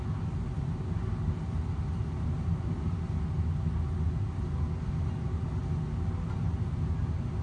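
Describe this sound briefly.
Steady low rumble of a commercial kitchen's exhaust hood and gas wok burners, with a steady hum and a few scattered clicks of cookware.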